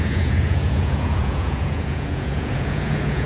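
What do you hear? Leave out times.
Road traffic.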